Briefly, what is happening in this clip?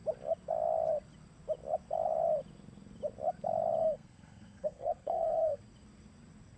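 Spotted dove cooing over and over, the call of a trained decoy dove on the ground.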